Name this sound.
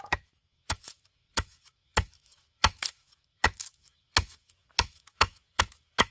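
hatchet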